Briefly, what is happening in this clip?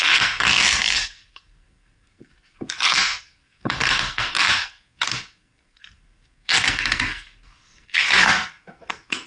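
Masking tape being ripped off the roll and wrapped around a block of battery cells.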